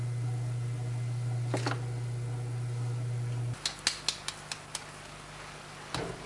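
A steady low hum that cuts off suddenly about three and a half seconds in. A quick run of about seven light clicks follows, then one brief scrape.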